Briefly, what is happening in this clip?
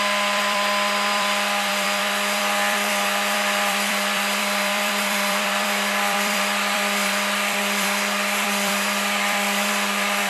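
Worx WX822 cordless detail sander, its brushed motor running steadily while the beaver-tail attachment sands a piece of hard, mature balsa wood.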